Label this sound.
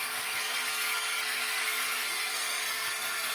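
angle grinder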